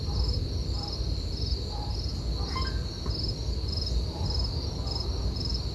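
Crickets calling: a steady high trill with a short pulsed chirp repeating about every half second, faint over a low rumble.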